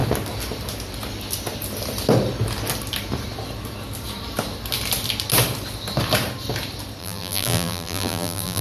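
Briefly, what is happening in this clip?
A cardboard monitor box being handled and shifted on a tile floor.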